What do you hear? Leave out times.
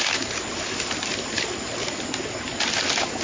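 Rustling and crackling with many scattered clicks.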